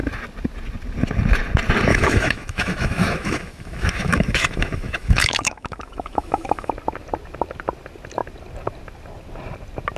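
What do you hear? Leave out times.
Water splashing and sloshing right at a camera held at the pond surface while a bass is handled in the water.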